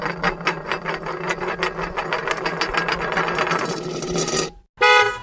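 Rapid mechanical clicking, like a ratchet or wind-up mechanism, about five clicks a second and speeding up slightly, over a low hum. It stops abruptly and is followed by a short, loud pitched note near the end.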